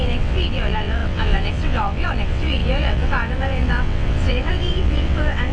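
A woman talking over the steady low hum of a bus cabin.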